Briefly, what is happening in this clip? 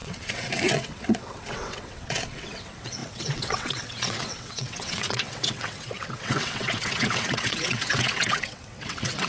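Hands squeezing and turning wet chopped goat head pieces in water in a steel bowl, with squelches, clicks and splashes.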